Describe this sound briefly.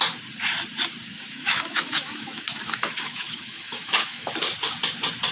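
Sandpaper rubbed by hand over a plywood board in short, quick, uneven strokes, over a steady low hum.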